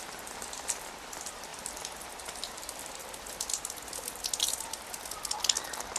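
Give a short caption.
Rain pattering on wet pavement and on an umbrella overhead, a steady hiss of drops.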